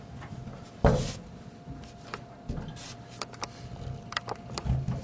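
Tongue-and-groove pliers clicking and scraping on the sheet-metal tabs of a plaster ring as they are squeezed and pushed down against the drywall to tighten the ring, with a louder knock a little over half a second in.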